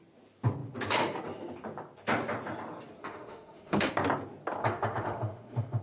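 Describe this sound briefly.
Foosball table in fast play: the ball, rods and plastic players knocking and clacking against each other and the table.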